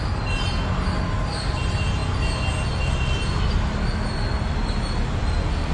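Steady low outdoor rumble, with faint, brief high-pitched chirps here and there.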